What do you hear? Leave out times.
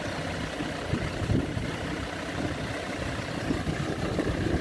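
Land Rover Discovery 2 engine running steadily at low revs as the 4x4 crawls slowly over wet rock in a stream bed.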